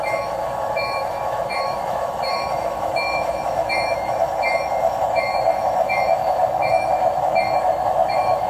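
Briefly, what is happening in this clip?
S-gauge Flyer Chief Baldwin diesel switcher running on the layout, its steady running noise slowly growing louder. Over it.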